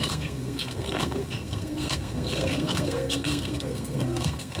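Thin aluminium foil crinkling as it is wrapped and squeezed by hand around a pen, in scattered soft crackles and clicks.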